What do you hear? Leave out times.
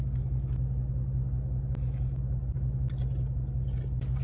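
Steady low hum of a car idling, heard inside the cabin, with scattered short crunches and foil-wrapper rustles from eating.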